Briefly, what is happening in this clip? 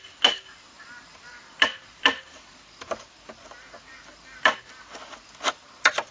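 Wooden club striking a steel chisel to cut a hole through the wall of a thick green bamboo pole.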